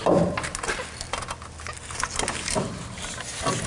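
Handling noise as a brake caliper is hung from the control arm on a bungee cord. There is a short creak about a third of a second in, two fainter creaks later, and small scattered clicks of metal and cord.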